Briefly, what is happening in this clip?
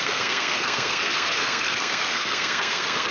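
A small creek's water running, heard as a faint, steady hiss with no other distinct sounds.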